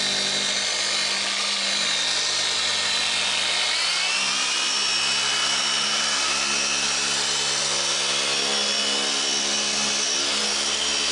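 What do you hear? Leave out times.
Griot's Garage BOSS G15 long-throw dual-action polisher running steadily with an orange pad on a gloss-black plastic panel, doing a light cut to take out fine scratches.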